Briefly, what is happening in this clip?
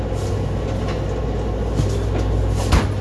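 A plastic bottle of sunflower oil handled and poured over a non-stick frying pan.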